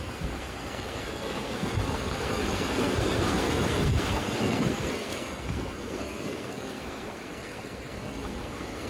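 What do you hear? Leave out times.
Small sea waves washing in over rocks and a pebble shore.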